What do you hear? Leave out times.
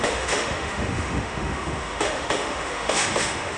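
Diesel-hauled freight train passing close by.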